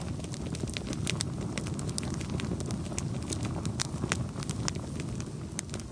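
Wood campfire burning: frequent, irregular sharp crackles and pops from the burning logs over a steady low rush.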